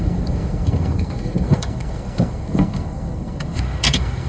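Car running, heard from inside the cabin as a steady low rumble, with a few short clicks and knocks; the sharpest knock comes near the end.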